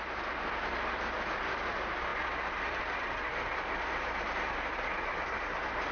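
O-gauge model trains running on the layout's track: a steady, even rolling rattle of wheels on rail with no let-up.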